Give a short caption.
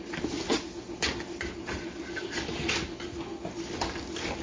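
Small hard objects being handled and set down: a string of scattered light clicks and knocks, over a steady faint hum.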